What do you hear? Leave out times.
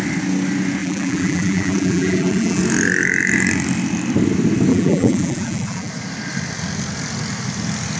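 Road traffic: engines of passing vehicles running with a steady low hum.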